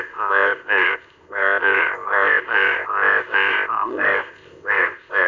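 Breeding male Indian bullfrog calling, with its blue vocal sacs puffed out: a fast series of short croaks, about three a second, in runs broken by brief pauses about a second in and again after about four seconds.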